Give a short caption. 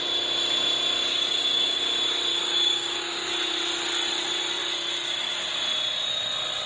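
Radio-controlled scale MD500 model helicopter in flight: a steady high whine from its drive with the whir of the spinning rotors.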